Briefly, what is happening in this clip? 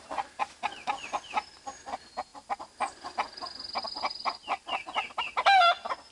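A flock of chickens clucking steadily.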